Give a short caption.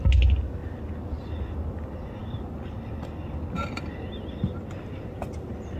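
Handheld phone carried by someone walking outdoors.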